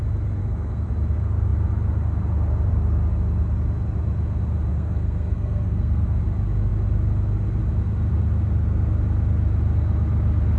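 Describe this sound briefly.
Diesel freight locomotives running, a steady low engine drone that slowly grows louder.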